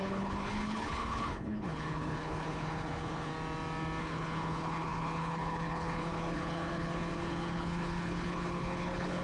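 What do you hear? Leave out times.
Skoda Octavia vRS land-speed car's turbocharged engine under full load, heard inside the cabin.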